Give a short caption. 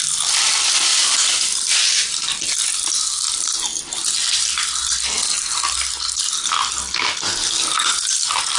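Close-miked mouth sounds of candy eating: wet squelching of gel candy squeezed from a tube into the mouth, and popping candy crackling on the tongue in quick, irregular snaps.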